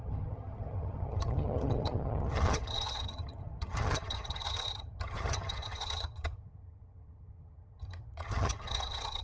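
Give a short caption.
Recoil pull-starter of a BSA 50cc engine being pulled again and again, in three runs of about three quick pulls each. Every pull is a whirring ratchet rasp. The engine turns over without firing, fuel having only just reached the carburettor.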